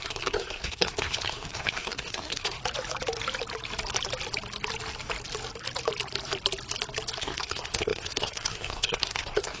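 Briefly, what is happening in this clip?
Small waves lapping and trickling at the edge of a calm sea, a steady fizzing wash.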